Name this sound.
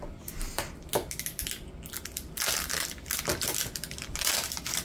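plastic wrapper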